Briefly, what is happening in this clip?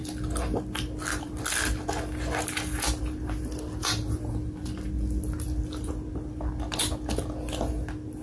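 Close-up eating sounds of cooked blue swimming crab: irregular sharp cracks and crunches of the shell being bitten and broken apart by hand, with chewing and finger-sucking in between. A faint steady hum runs underneath.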